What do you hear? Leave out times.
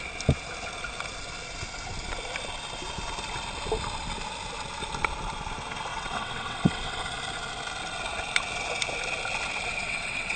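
Underwater sound on a coral reef picked up through a camera's housing.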